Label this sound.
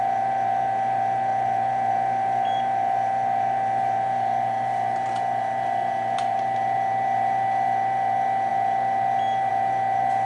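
hum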